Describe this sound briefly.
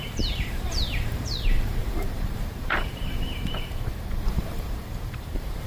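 Outdoor ambience with birds: several short falling chirps and a few brief trills over a low wind rumble.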